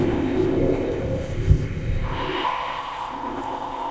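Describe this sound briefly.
Audi S3's turbocharged 2.0-litre four-cylinder engine revving up and down as the car slides on a snow-covered track, with a rush of tyre and snow noise.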